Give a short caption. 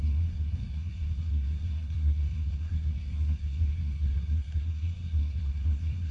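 Cabin sound of a Cessna Citation X taxiing, with its Rolls-Royce AE3007 turbofans at idle.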